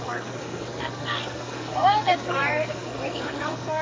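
Inflatable hot tub's air-bubble jets running: a steady rushing, bubbling noise with a low motor hum underneath. Women's voices come and go over it, loudest about two seconds in.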